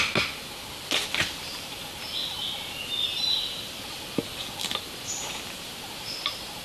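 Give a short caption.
Pieces of cut wood knocked together by hand.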